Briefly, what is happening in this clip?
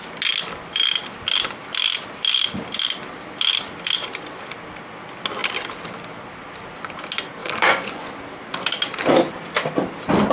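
Socket ratchet wrench clicking as it turns a nut on a scooter engine, with tools clanking against the metal.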